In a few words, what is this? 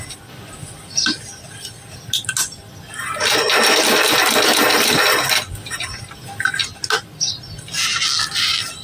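sewing machine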